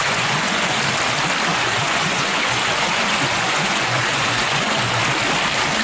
Garrison, NY, USA - Indian Brook
Sounds of water running.